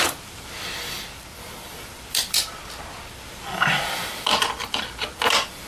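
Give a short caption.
Small metal objects and a pair of glasses being set down on a wooden nightstand.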